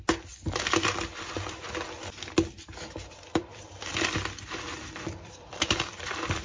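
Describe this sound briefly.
Blocks of dyed gym chalk crushed and crumbled by hand: a dense, irregular run of crisp, crunchy cracks and crackles as the blocks break and grind into powder, with a few short pauses between handfuls.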